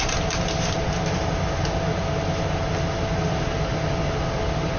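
Baseball trading cards being handled: a short crinkly rustle in the first half second, then a few faint soft card flicks over a steady room hum with a constant tone.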